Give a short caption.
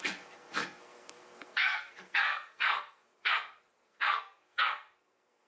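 Dog barking.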